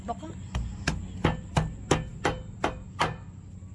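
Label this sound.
mortar and pestle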